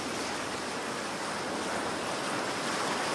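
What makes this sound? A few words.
ocean waves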